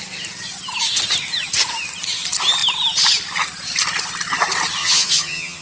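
Birds calling all around: repeated short chirps and arched whistles over a steady high-pitched hiss. A few brief sharp clicks are heard, the loudest about three and a half seconds in.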